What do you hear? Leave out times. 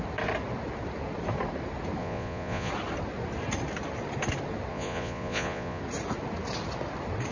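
Scattered clicks, knocks and rattles of camp gear being handled and carried into a tent.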